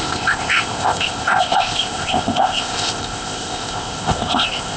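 A Golden 300 hybrid mother duck on her nest gives three short runs of quick, low quacks. Her newly hatched ducklings peep in short, high notes throughout. The hen is being protective of her brood.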